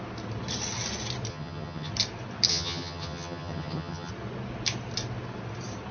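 Stainless steel ear picks clinking against each other and against a clear plastic storage case as they are packed into it. A brief scraping rustle comes about half a second in, then a handful of sharp, light clicks.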